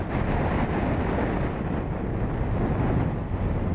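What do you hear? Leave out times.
Steady rush of wind and road noise from a moving vehicle, caught by a vehicle-mounted camera, with no distinct engine note.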